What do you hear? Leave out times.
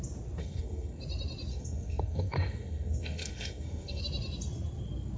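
Bricks being set down into pool edging.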